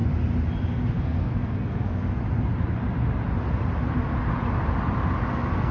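Low, steady rumble of trams and street traffic. A rushing sound swells up from about three and a half seconds in as another tram draws nearer.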